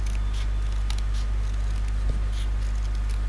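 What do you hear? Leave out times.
Scissors snipping through a sheet of paper while cutting out a heart shape: a string of short, irregular snips, over a steady low hum.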